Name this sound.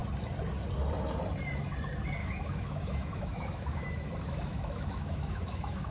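water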